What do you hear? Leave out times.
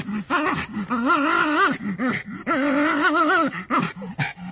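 A dog whining at rolled-up hedgehogs in repeated wavering, warbling cries.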